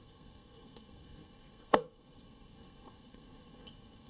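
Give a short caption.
Metal forks and rubber loom bands being handled with a small hook: faint scattered ticks and clicks.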